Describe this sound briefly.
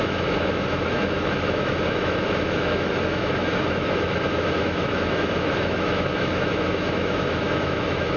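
Guimbal Cabri G2 helicopter's four-cylinder piston engine and rotors running, a steady, even drone with a fast flutter, as in cruising flight.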